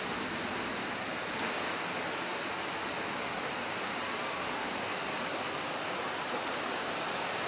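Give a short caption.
Heavy rain falling in a steady downpour.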